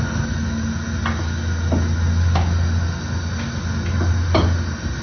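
A few faint light clicks and taps as hands scatter crumbled cheese filling over pastry sheets in a metal baking tray, over a steady low hum that stops near the end.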